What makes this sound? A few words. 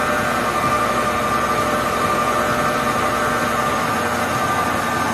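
stand mixer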